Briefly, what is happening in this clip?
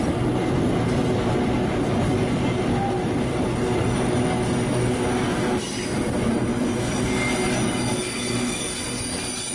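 Freight wagons of a long train rolling past close by: a steady rumble of steel wheels on rail with high-pitched wheel squeal and a few knocks from the wheels over the rail.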